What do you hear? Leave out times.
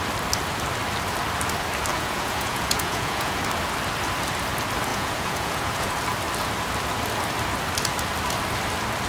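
Steady rain falling: an even hiss of many drops.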